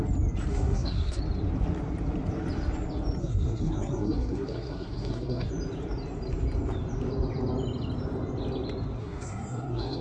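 Small birds chirping and singing in short, repeated phrases over a steady low outdoor background noise.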